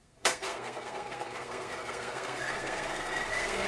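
Bernina domestic sewing machine starting with a click about half a second in, then running steadily through denim, sewing a row of long 5 mm gathering stitches. Its motor whine rises slowly as it picks up speed.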